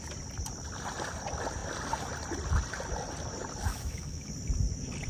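Shallow water sloshing around wading legs, with scattered low thumps on the microphone.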